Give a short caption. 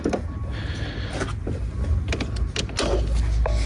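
Scattered clicks and clatter of jump-starter clamps and cable being handled and clipped onto a car battery's terminals.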